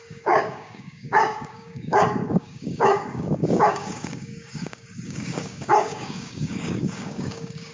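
A dog barking: five barks about a second apart, then one more after a short pause.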